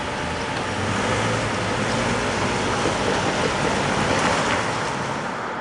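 Cars driving across a wet road, the hiss of their tyres swelling as one passes close and then fading.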